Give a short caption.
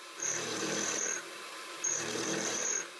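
Three-flute end mill on an X3 small CNC mill cutting 6Al-4V titanium on a profile pass, over the spindle's hum.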